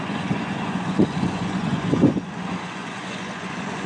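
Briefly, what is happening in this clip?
Piper light aircraft taxiing at low power: the Seneca's twin piston engines and propellers hum steadily, with gusts of wind thumping on the microphone.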